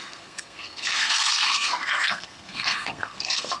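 Paper pages of a picture book being turned and handled: a soft rustle about a second in, then a few crisp crackles and clicks.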